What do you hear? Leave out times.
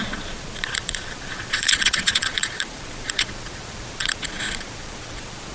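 Underwater clicking and crackling.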